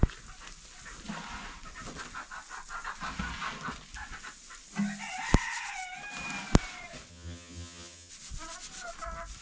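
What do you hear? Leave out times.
Domestic chickens clucking and calling.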